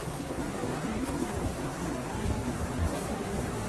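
Steady heavy rain in a thunderstorm with low rumbling that swells about two and a half seconds in.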